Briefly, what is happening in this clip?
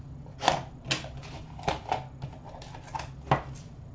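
A small taped cardboard box being pried and torn open by hand: irregular crackles, scrapes and snaps of tape and cardboard, with about six sharper ones.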